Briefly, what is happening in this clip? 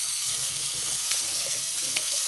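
Beef stock poured steadily from a measuring cup into a saucepan of wine and shallots, a continuous splashing pour.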